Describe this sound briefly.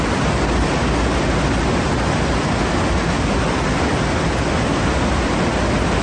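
Rushing white water of the Düden River and Waterfall, a steady, even rush.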